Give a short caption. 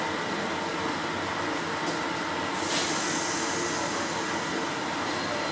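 Stuttgart S-Bahn electric trains in an underground station.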